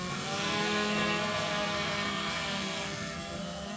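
Small quadcopter drone hovering, its propellers giving a steady, many-toned buzz whose pitch sinks slightly in the first second, then holds with a gentle waver.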